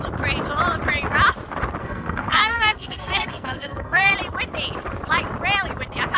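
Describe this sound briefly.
Strong wind buffeting the phone's microphone in a continuous low rumble, with a woman's voice talking and laughing over it.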